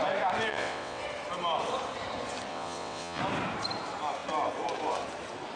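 Players' voices calling out across a futsal court, with the ball striking the hard court now and then. A few short calls come through over a background hum of play.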